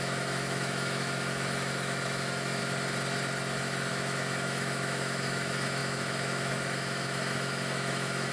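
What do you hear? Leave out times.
Quincy QT-54 two-stage air compressor, cast-iron V-twin pump belt-driven by a 5 hp electric motor, running steadily. An even mechanical drone that holds the same pace and level throughout.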